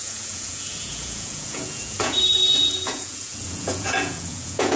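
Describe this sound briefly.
Wooden spatula stirring and scraping cooked red spinach around a non-stick pan, the greens still sizzling faintly just after the gas is turned off.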